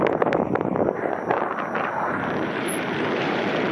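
Airflow rushing over the camera microphone of a paraglider in flight, a loud steady wind noise. A few sharp ticks come in the first second.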